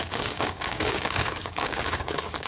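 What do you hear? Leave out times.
Clear plastic bag crinkling as a paperback booklet is handled and slid out of it: irregular crackles throughout.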